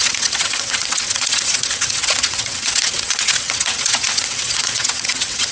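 Campfire crackling: irregular sharp pops and ticks, several a second, over a soft hiss.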